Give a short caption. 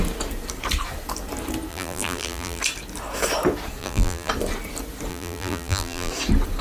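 Close-miked eating sounds: wet chewing and lip smacks, with fingers squishing rice into curry gravy on the plate. Many irregular short clicks and squelches.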